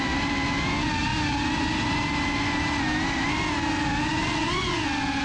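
Motors and propellers of a Cinelog 35 cinewhoop FPV drone buzzing steadily in flight, the pitch wavering a little up and down as the throttle shifts.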